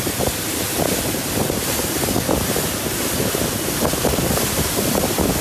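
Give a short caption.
Motorboat under way at speed: a steady engine hum under water rushing past the hull and heavy wind buffeting the microphone.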